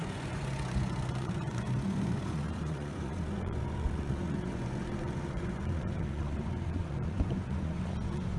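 Outboard motor on a small jon boat running steadily while the boat is underway.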